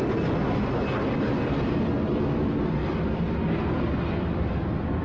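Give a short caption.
Mitsubishi CRJ-900 regional jet on its takeoff run, its two rear-mounted turbofans growing steadily louder.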